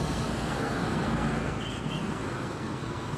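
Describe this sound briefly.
Road traffic noise.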